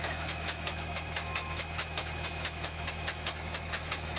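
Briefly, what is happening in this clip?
Ferrari Futura Twin self-propelled transplanter running at a steady engine note.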